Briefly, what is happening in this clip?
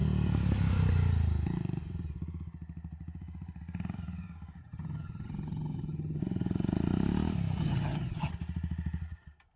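Jawa 42 2.1 motorcycle's single-cylinder engine through a loud modified aftermarket exhaust, riding along and revving.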